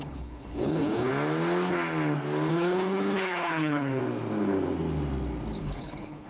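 VW Rabbit Pickup's gasoline four-cylinder engine revved twice with the truck standing still: the pitch climbs, dips briefly, climbs again, then falls back toward idle.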